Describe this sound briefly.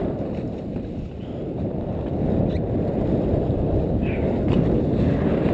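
Wind buffeting an action camera's microphone.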